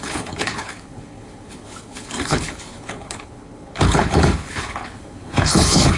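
Door lock being worked by hand: irregular mechanical clicks, then a much louder rattling about three and a half seconds in.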